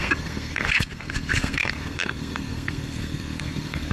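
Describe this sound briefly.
Suzuki GSX-R1000 inline-four sport bike engine heard from the rider's seat: a low steady note with many sharp crackling clicks on the microphone.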